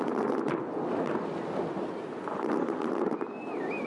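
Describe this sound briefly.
Aerial fireworks bursting overhead: several booms with crackling, one after another.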